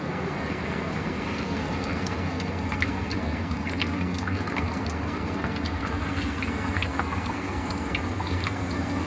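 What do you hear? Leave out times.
Water from the outlet spout of a homemade aquarium filter pouring steadily back into a plastic-tub goldfish tank, with small drips and splashes, over a low steady hum.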